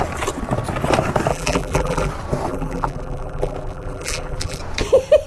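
Rustling, scraping and clicking of a cardboard box being opened and bamboo utensils handled inside it. Near the end come a few short, evenly spaced pitched tones.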